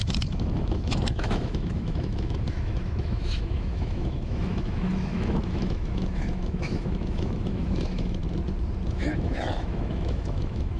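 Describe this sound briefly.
Steady wind rumble buffeting the microphone of a camera moving along a paved path, with a few light clicks and rattles scattered through it.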